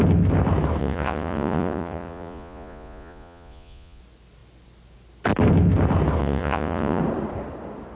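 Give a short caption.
Two M72 66 mm rocket launcher firings.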